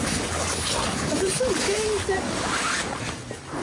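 Rustling of winter clothing and faint voices in the background. A short stretch of soft talk comes near the middle, and it grows quieter toward the end.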